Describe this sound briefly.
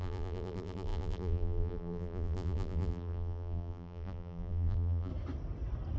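Short saw blade of a 9-in-1 multitool cutting by hand through a wooden broom handle.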